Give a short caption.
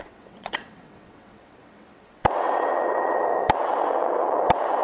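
Glock 17 9mm pistol firing at AR500 steel targets.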